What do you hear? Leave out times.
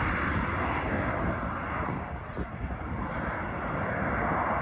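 Dassault Falcon 2000EX business jet's twin turbofans: a steady, noisy rumble easing slowly away as the jet climbs out after takeoff.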